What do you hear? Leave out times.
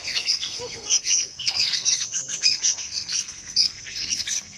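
Many small birds chirping and twittering busily in a tree: dense, overlapping short high chirps that run without pause.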